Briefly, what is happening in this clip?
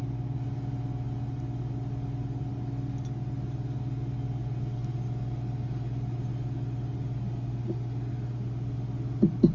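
Steady low machine hum with scattered clinks and knocks of metal transmission parts being handled: a TH400 clutch drum, piston and aluminium piston-installer cup set down and moved on a metal bench.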